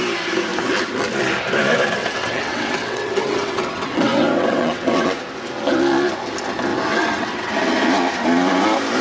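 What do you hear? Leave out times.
Dirt bike engine revving up and down as it is ridden along a trail, heard from on the bike, with a steady rush of wind.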